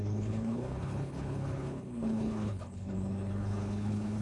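Nissan Titan XD's turbodiesel V8 with an aftermarket single turbo pulling hard under full throttle: the engine note climbs, drops once partway through as the transmission shifts, then climbs again. A high turbo whistle rises and falls along with it.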